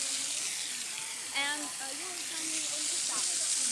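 Fountain water splashing and pouring steadily, a constant hiss, with people's voices calling and murmuring over it.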